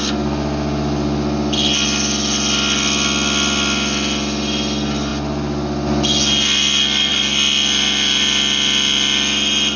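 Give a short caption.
Scroll saw running with its blade cutting through a small block of wood, the cutting noise swelling and easing as the piece is fed.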